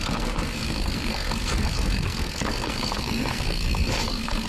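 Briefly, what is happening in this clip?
Mountain bike riding down a dirt trail: a steady rush of tyre and rolling noise with many quick knocks and rattles from the bike.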